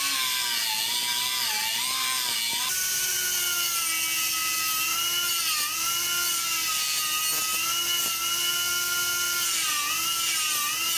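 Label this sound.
grinder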